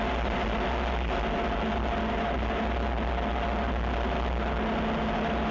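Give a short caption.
Vehicle engine running steadily at road speed, its pitch drifting a little as speed changes, with heavy wind rumble on the microphone.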